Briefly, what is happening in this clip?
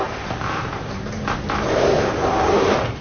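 Leather jacket and satin dress rubbing and rustling as they are handled, with a few short clicks.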